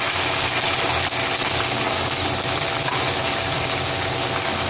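Batter-coated prawn frying in hot coconut oil in a shallow pan: a steady sizzle with scattered crackles, slowly quieting.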